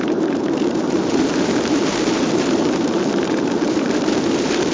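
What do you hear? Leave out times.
Steady rushing wind noise over an FPV model plane's airframe and onboard microphone, with no motor sound: the plane is gliding with the throttle at zero.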